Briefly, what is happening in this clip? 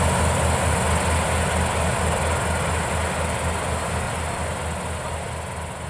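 Palesse GS12 combine harvesters running at a distance, a steady diesel drone with a throbbing low rumble, under a steady high chirring of insects. The whole sound fades out gradually.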